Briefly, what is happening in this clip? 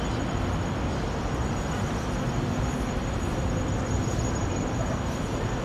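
Steady city street traffic noise: an even wash of vehicles passing, with no single one standing out.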